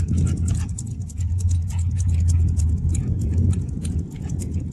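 Wind rumbling on the microphone of a moving bicycle rider, a steady low rumble that eases briefly a little over a second in and again about four seconds in, with many quick, light ticks and clicks throughout.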